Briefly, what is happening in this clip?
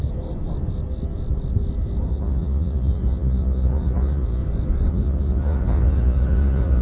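Crickets chirping steadily at night over a low rumble that grows slowly louder, the sound of a train approaching in the distance.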